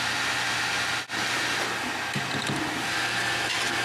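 Steady fan noise from a desktop computer booting up, with a few faint keyboard key clicks in the second half. The sound drops out for an instant a little over a second in.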